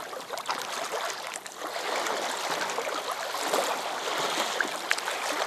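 Gentle water lapping and trickling, with many small clicks and crackles through it.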